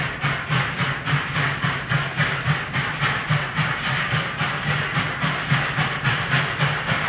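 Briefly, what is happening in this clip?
South African NGG16 Beyer-Garratt articulated steam locomotive struggling up a steep 1 in 30 grade on wet rails, its exhaust beating rapidly and steadily.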